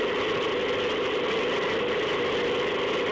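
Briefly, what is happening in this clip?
Yamaha YZF-R6 sport bike's inline-four engine running loud and steady at held revs after a rev settles.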